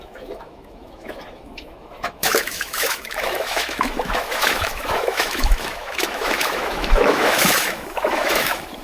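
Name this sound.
waves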